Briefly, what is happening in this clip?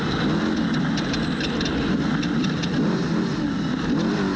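Trophy truck's V8 engine running hard at race pace, its pitch rising and falling again and again as the throttle is worked, over a constant rushing noise.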